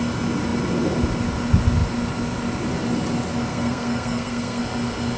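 A steady low hum over faint background hiss, with a few soft low thumps about two seconds in.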